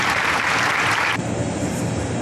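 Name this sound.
hiss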